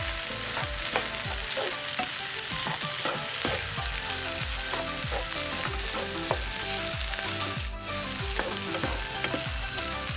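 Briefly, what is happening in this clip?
Egg, shrimp and rice sizzling as they fry in a nonstick pan, with the scrape of a spatula stirring them through.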